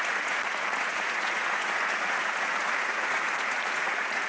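Large auditorium audience applauding steadily, a dense even clatter of many hands clapping.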